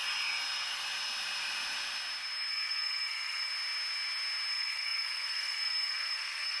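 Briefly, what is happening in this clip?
Small battery-powered air pump (Max Pump 2 Pro) running steadily with a high whine, blowing up an inflatable sleeping mat.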